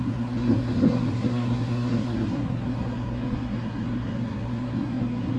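Kitchen range hood exhaust fan running with a steady hum.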